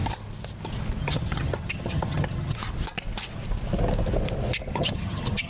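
Tennis rally on a hard court: sharp racket strikes and ball bounces, with scattered footsteps and shoe scuffs, over a steady low rumble.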